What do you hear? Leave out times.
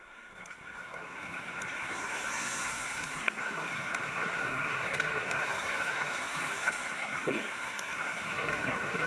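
Underwater sound of a scuba diver breathing through a regulator.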